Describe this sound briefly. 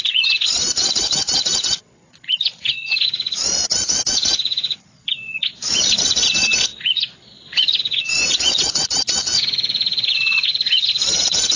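Ashy tailorbird (prenjak kepala merah) lure recording: loud, rapid repeated high calls in bursts over a steady high-pitched buzz, broken several times by abrupt short drop-outs.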